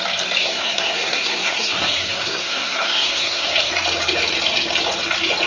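Steady rush of running water with a low hum underneath.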